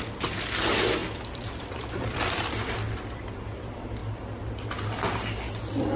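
Clear plastic packaging bag crinkling and rustling as a new aluminium pressure cooker is pulled out of it and out of its cardboard box, in several short bursts, loudest about half a second in. A steady low hum runs underneath.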